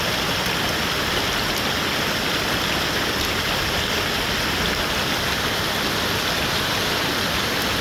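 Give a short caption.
Mountain stream rushing over rocks.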